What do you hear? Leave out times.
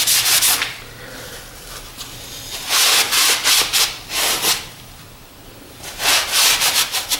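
Cloth rag wiping and scrubbing the bare metal end of a milling machine's table, in spells of quick back-and-forth strokes.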